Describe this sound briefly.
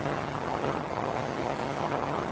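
An InterCity 125 HST running at speed: a steady rush of wind over a microphone held out of a carriage window, mixed with the train's wheels running on the rails.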